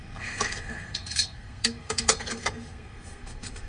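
Metal clicks and clinks as an engine block is rotated on an engine stand. A quick run of sharp clinks in the first three seconds, a few ringing briefly, then a few faint ticks.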